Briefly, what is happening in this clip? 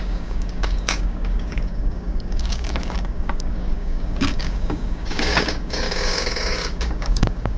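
Hands handling things on a workbench: plastic bags rustling and small clicks and knocks as items are moved around a desoldering station.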